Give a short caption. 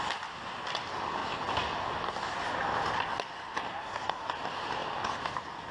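Ice hockey skates scraping and carving the ice in continuous play, with frequent sharp clacks of sticks and puck against the ice, pads and each other.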